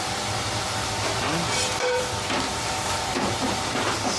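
Batter-coated sliced okra deep-frying in a commercial electric fryer, the oil bubbling and sizzling steadily, with a few light knocks partway through. The lively bubbling shows that moisture is still cooking out, so the okra is not yet crisp.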